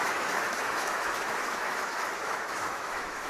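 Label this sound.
applause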